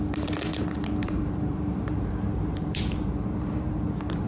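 Light clicks and faint plastic rustling from handling gold-bead necklaces and earrings in clear plastic packets: several clicks in the first second, then two sharper single clicks later, over a steady low hum.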